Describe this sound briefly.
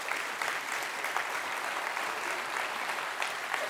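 Audience applauding.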